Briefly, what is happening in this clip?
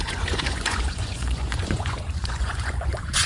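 Water trickling and splashing, with scattered sharp clicks and knocks over a low steady rumble.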